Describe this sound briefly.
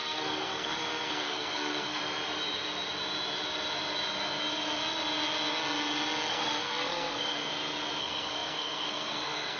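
Two multirotor drones hovering, their electric motors and propellers making a steady whirring buzz, several overlapping tones drifting slightly in pitch as they hold position.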